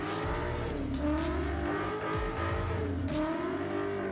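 Red Ford Mustang doing a burnout, its engine revving up and down over and over while the rear tyres squeal and smoke.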